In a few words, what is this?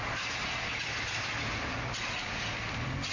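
traffic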